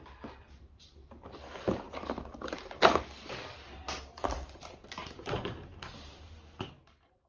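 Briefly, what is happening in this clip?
Clear plastic clamshell sushi trays being handled and their lids pried open: a run of sharp plastic clicks, cracks and crinkles.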